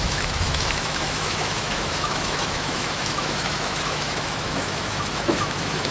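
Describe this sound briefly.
Rain, with water trickling down a rain chain onto wet pebbles, as a steady hiss.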